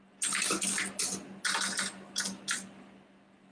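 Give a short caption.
Typing on a computer keyboard.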